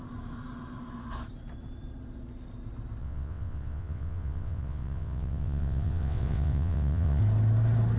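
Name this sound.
truck engine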